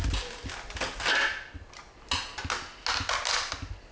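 Knocks and clicks of a plastic blender jar and its lid being handled on a kitchen counter: a heavy thump at the start, then several sharper knocks over the next few seconds. The blender motor is not running.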